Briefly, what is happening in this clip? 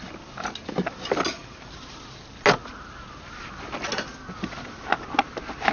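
Scattered light clicks and knocks.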